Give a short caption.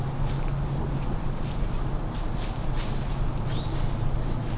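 Steady high-pitched insect chorus of woodland crickets, unbroken throughout, with scattered soft clicks and leaf rustles and a low hum underneath.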